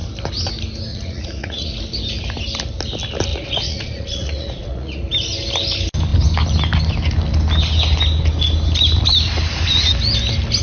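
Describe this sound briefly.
Small birds chirping over and over in quick short calls, over a faint steady low hum.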